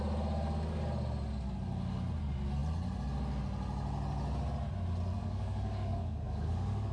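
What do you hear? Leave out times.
Rock-crawling buggy engine revving up and down in repeated bursts as it works over boulders.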